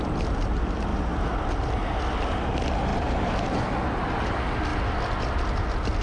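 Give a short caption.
Steady wind rumble on a bicycle-mounted GoPro Hero8's microphone, mixed with passing road traffic and many small knocks from the bike jolting over the road.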